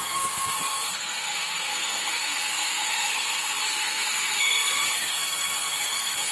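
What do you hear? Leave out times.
Band sawmill running, its blade sawing bengkirai hardwood, with a steady mechanical din.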